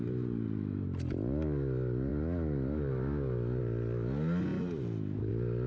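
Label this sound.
pit bike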